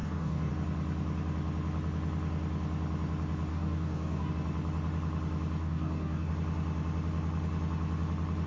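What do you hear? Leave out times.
Shelby F-150 Super Snake's Whipple-supercharged 5.0 L V8 being started cold through its Borla performance exhaust.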